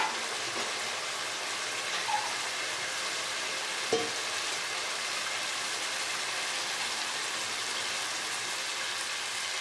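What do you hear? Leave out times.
Chicken masala sizzling steadily in a nonstick wok while a silicone spatula stirs it, with a few sharp taps of the spatula against the pan.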